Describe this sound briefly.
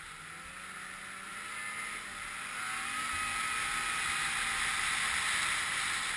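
Polaris two-stroke snowmobile engine running at trail speed, heard from the rider's seat along with track and wind noise.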